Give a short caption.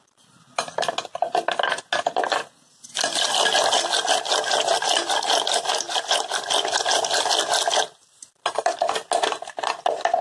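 Wooden spoon stirring lassi with ice cubes in a bowl: rapid clinking and scraping of ice and spoon against the bowl. It starts after a short quiet and comes in three spells with two brief pauses.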